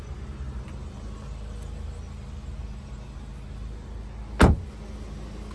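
A car door shutting once with a single sharp thump, heard over a steady low hum.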